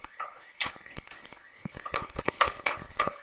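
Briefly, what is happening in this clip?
Wooden rolling pin clacking and knocking on a wooden rolling board while roti dough is rolled out.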